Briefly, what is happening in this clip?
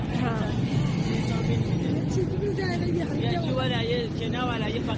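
Busy open-air market: scattered background voices over a steady low rumble and hum.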